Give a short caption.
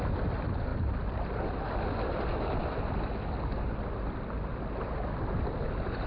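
Wind buffeting the microphone over water washing against rocks.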